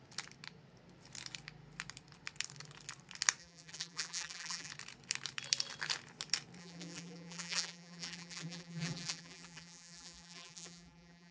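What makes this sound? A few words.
plastic wrapper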